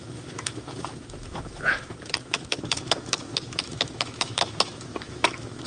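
A quick run of about a dozen sharp taps, about five a second, lasting some two and a half seconds.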